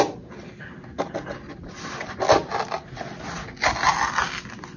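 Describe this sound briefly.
White paper seal being peeled and torn off the mouth of a new cornstarch container, in several short tearing bursts.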